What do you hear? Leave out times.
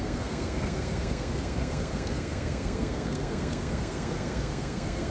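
Steady low rushing noise of wind buffeting the phone's microphone, mixed with water lapping and sloshing close by.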